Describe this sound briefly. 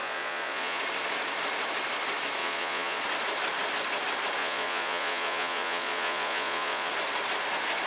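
Several power looms weaving at once, a steady fast mechanical clatter of shedding harnesses and beating reeds.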